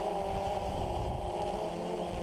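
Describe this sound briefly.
DJI Phantom FC40 quadcopter's four electric motors and 9450 propellers, heard from the on-board GoPro as a steady, loud multi-tone whine whose pitches waver up and down together as the throttle shifts, with a low rough rumble underneath.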